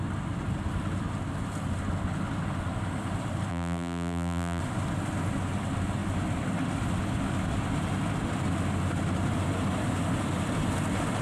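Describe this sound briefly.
Diesel engines of an FMWorld WD102 Pro rice combine harvester and a tractor cart hauling rice sacks, running steadily.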